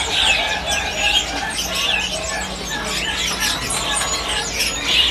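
Many caged songbirds chirping and calling at once: a dense, overlapping chatter of short, high chirps and whistles.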